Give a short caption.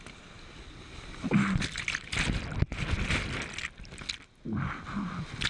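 Whitewater of a river standing wave rushing and splashing over a bodyboard and a camera at water level, coming in irregular loud surges with brief drops between them.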